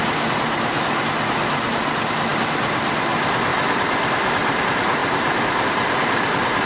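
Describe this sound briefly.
Weaving looms running in a weaving mill, a loud steady din of machinery in which the individual beats blend together.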